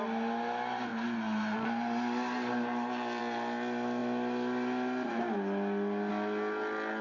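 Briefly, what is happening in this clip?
Two rally cars racing past in turn, engines at high revs. The first climbs through several gearshifts.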